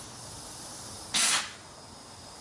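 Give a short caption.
Compressed air blown in short blasts from an air-hose nozzle into an automatic transmission's fluid passage during an air check.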